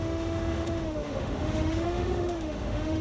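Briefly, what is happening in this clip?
Sherp amphibious ATV's Kubota diesel engine and drivetrain running steadily, heard from inside the cab as it moves through lake water, with a constant mid-pitched whine over a low rumble.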